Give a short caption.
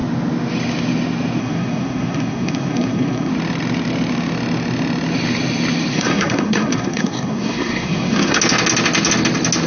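Single-lever kitchen faucet being eased open very lightly.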